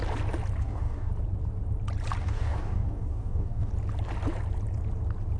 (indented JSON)
{
  "title": "Normandie, France - The dredger boat",
  "date": "2016-07-21 11:00:00",
  "description": "A boat is dredging the Seine river, it makes a permanent deaf sound.",
  "latitude": "49.43",
  "longitude": "0.33",
  "altitude": "6",
  "timezone": "Europe/Paris"
}